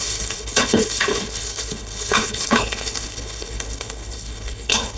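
Diced vegetables and garlic sizzling in an Instant Pot's stainless steel inner pot on sauté, a steady hiss, while a wooden spoon stirs them and knocks against the pot several times.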